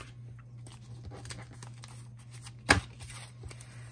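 Paper dollar bills being handled and picked up, with faint rustling and light clicks and one sharp tap about three seconds in, over a steady low hum.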